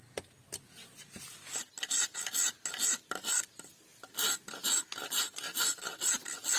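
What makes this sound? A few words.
angle grinder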